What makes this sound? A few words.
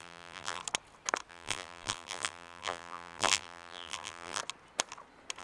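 footsteps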